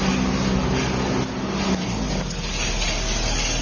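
Steady hum of a vehicle engine running, then from about halfway a low rumble as the phone is handled close to its microphone.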